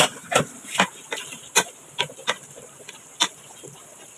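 Wooden spatula knocking and clicking against a metal pan while stirring sliced liver and onions: a string of irregular sharp clicks, the first the loudest, thinning out towards the end.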